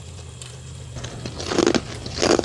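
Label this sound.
ice chewing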